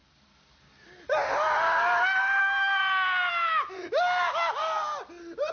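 A person screaming in fright. One long, high-pitched scream starts about half a second in and is held for more than two seconds, then a run of short screams follows.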